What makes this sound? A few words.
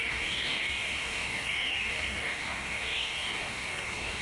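songbird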